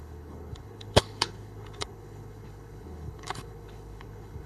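Ares Amoeba AS02 spring-powered airsoft bolt-action sniper rifle firing one shot: a sharp snap about a second in, followed by a couple of lighter clicks. Around three and a half seconds in comes a short cluster of clicks as the bolt is worked to chamber the next BB.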